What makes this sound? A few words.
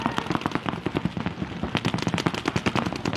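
paintball marker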